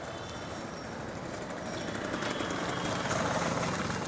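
Steady outdoor street noise with motor vehicles running, growing a little louder in the second half.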